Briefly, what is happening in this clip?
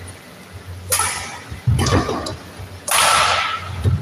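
Badminton rally: rackets striking a shuttlecock about half a dozen times.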